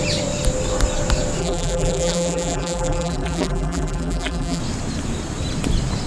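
Outdoor rural ambience: a high, steady insect drone that stops about halfway through, over repeated small bird chirps, with a few sharp clicks.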